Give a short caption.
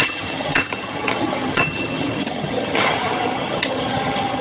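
Steel cleaver chopping goat meat on a wooden log block: about two dozen sharp chops at uneven intervals.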